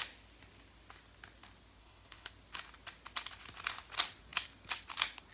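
Stickerless plastic barrel cube, a 3x3 shape mod, being twisted by hand: faint, irregular clicks and scrapes of its plastic layers, coming thicker in the second half. The puzzle is stiff and really hard to turn.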